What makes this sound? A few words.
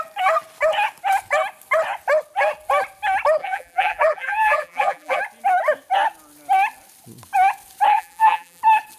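beagle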